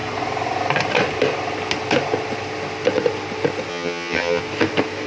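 About a dozen light, irregular clicks and taps over a faint steady hum, the kind of small knocks made by handling plastic kitchen things such as a blender jar and its lid.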